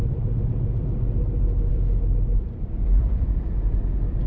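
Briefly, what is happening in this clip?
Scania R450 articulated lorry's 13-litre six-cylinder diesel engine and road noise while driving, a steady low rumble. The engine note drops away and comes back several times.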